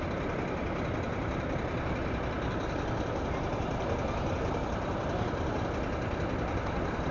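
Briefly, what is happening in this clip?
City street traffic heard from a moving bicycle: a steady rush of vehicle and road noise.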